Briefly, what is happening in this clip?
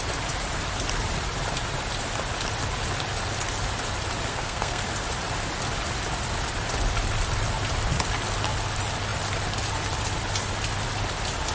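Steady rain downpour, with many individual drops ticking sharply on a surface.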